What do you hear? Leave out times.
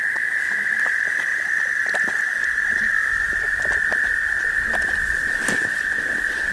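Continuous chorus of frogs trilling, one steady high-pitched drone. Scattered light clicks and rustles sound over it.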